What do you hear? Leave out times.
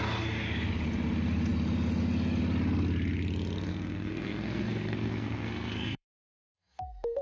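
A stream of motorcycles riding past one after another.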